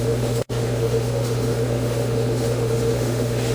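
Steady low electrical hum with a few faint higher overtones and a light hiss, cutting out for an instant about half a second in.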